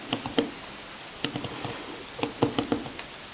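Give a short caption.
Fine-tip pen tapping and scratching on a leather medallion while tracing a pattern in short strokes: irregular clusters of light ticks with pauses between them.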